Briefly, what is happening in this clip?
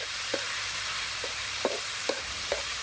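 Metal spatula scraping and clacking against an aluminium wok as vegetables are stir-fried.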